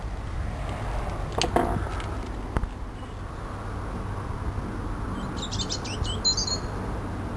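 A small bird chirping a quick run of high notes about five and a half seconds in, over a steady low outdoor rumble. Short knocks come about one and a half and two and a half seconds in.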